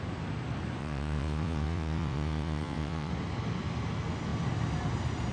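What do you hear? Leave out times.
City traffic rumble at a busy junction: a steady low hum of engines and tyres.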